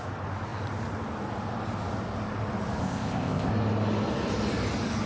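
Steady low hum of an idling vehicle engine with a little traffic noise, growing slightly louder about three seconds in.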